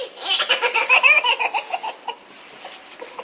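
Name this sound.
baby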